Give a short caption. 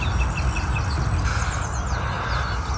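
Birds singing in short, repeated runs of high chirps over a steady low rumble of wind on the microphone.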